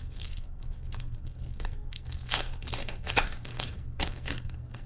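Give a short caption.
Foil wrappers of Upper Deck hockey card packs being torn open and crinkled, in several short crackly bursts, between small clicks of cards being handled and set down on a glass tabletop.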